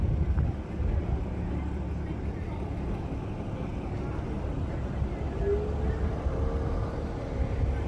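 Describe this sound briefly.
A vehicle engine running close by under a steady low rumble.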